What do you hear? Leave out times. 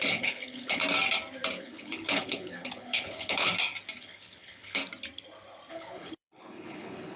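A tumbler clinking and knocking against a steel pot as water is poured and sloshed into tomato mixture.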